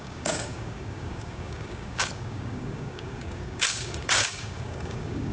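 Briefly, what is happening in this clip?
A handful of sharp, single clacks and snaps.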